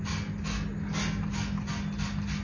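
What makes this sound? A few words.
spray bottle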